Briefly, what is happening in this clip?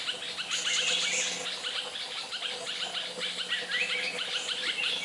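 Stripe-throated bulbul calling in short chirpy phrases over a steady background of insects.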